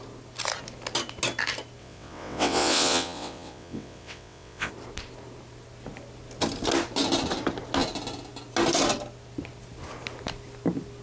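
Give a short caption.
A thin 0.3 mm stainless steel sheet with a protective film, and a steel ruler, handled and laid on a tabletop: scattered clicks, taps and short bursts of rustling.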